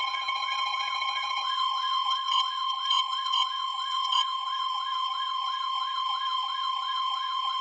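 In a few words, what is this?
weather radio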